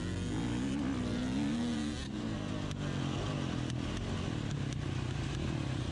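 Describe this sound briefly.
Enduro motorcycle engine running hard, its pitch repeatedly rising and falling as it revs up and drops back through the gears.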